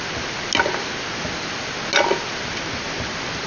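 Metal lid of a stainless steel canteen cup clinking sharply three times, at the start, about half a second in and about two seconds in, as steam from the water heating beneath lifts and drops it.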